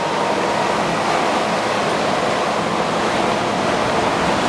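Steady loud rush of churned water from a motor cruiser's wake and spray as the boat runs at speed.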